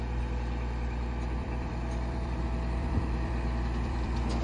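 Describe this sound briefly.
Scania P420 hooklift truck's diesel engine driving slowly.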